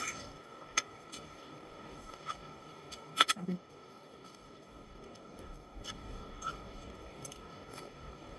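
Metal forks clinking and scraping on a ceramic plate while eating: a scattering of light clicks, the loudest a little under three and a half seconds in.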